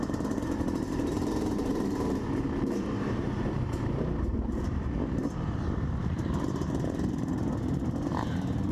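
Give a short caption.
Yamaha YZ250 single-cylinder two-stroke dirt bike engine running at low revs, steady with a slightly wavering pitch, mixed with the engines of other motocross bikes.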